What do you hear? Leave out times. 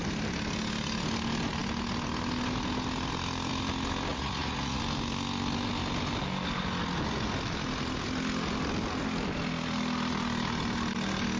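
Briggs & Stratton LO206 single-cylinder four-stroke kart engines racing, the engine note rising and falling in pitch as the karts accelerate and slow for corners.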